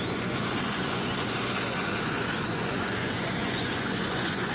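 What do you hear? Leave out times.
Steady noise of firefighting: a fire engine running at the scene and hose streams spraying water, with a low engine hum underneath a constant rushing hiss.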